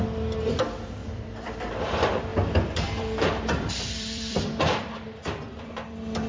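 APS RPS-504 punching line punching holes in steel flat bar: a run of sharp metallic punch strokes and clanks, unevenly spaced, over the machine's steady hum, with a burst of hiss about three and a half seconds in.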